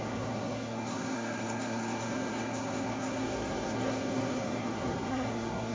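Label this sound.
spray gun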